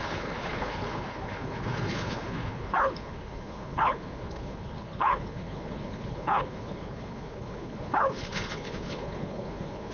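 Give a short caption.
A dog barking.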